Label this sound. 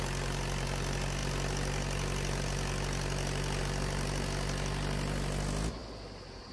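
tractor engine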